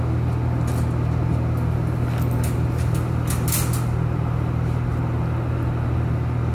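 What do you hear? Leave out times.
A steady low mechanical hum, like a fan or appliance running.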